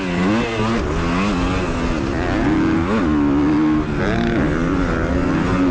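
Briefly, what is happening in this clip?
Motocross bike engine running hard on the track, its pitch climbing and dropping again and again as the throttle is opened and closed.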